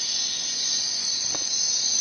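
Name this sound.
crickets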